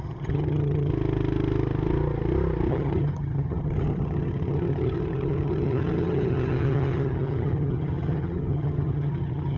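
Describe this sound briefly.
Honda CRF70 pitbike's small single-cylinder four-stroke engine revving up and down as it is ridden hard around a dirt track, heard close up from the rider's camera.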